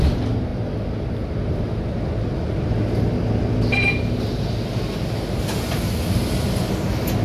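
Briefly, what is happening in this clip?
Cabin noise of a Scania K230UB single-decker diesel bus under way: a steady engine and drivetrain rumble with a whine whose pitch drifts slowly.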